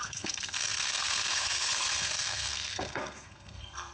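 Small hard objects clinking and rattling together for about two seconds, with a few sharp clicks at the start and two louder clicks about three seconds in.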